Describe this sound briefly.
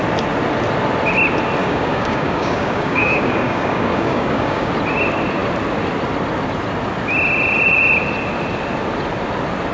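Sumitomo CT-15000 crawler crane slewing its upper works, with a steady machine rumble throughout.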